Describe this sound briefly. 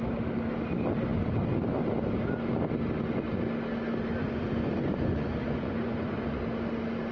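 Fire engine's engine running steadily with a constant, unchanging hum.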